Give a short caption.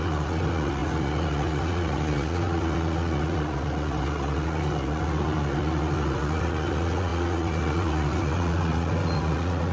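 Tractor engine running steadily at an even pitch, heard close up from the driver's seat.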